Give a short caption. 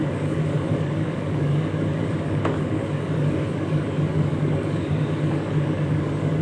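Wooden spatula stirring thick ragi halwa in a non-stick pan, with a few light knocks against the pan scattered through, over a steady mechanical hum.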